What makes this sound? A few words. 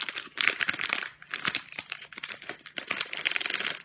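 plastic bag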